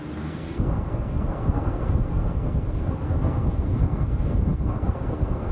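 Strong wind buffeting the microphone over the rush of large storm waves on Lake Michigan breaking against the shore. About half a second in, the sound turns abruptly louder and deeper, with the wind on the microphone taking over.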